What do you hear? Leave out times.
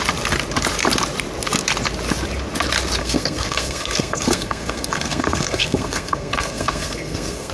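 Hands rubbing a spice rub into raw plucked duck carcasses on a bamboo tray: irregular pats and slaps of palms and fingers on the skin and meat.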